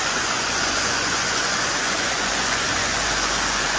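Shallow rocky stream rushing over stones and small cascades: a steady wash of water noise.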